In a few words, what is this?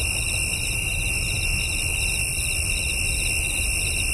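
crickets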